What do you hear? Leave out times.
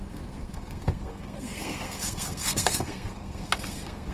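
Water sloshing against a small boat's hull, with a steady low wind rumble on the microphone, irregular gusts of hiss, and scattered small knocks.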